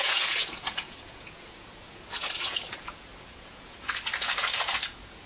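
A small plastic spray bottle of salt-water nasal spray shaken by hand to mix it: a fast rattling slosh in three bouts, the first just at the start, the others about two and four seconds in.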